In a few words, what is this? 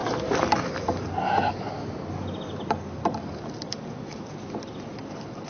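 screwdriver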